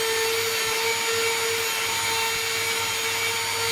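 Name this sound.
drill press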